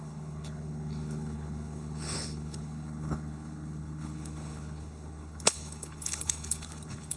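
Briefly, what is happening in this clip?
Light aircraft's propeller engine droning steadily overhead, one even pitched hum.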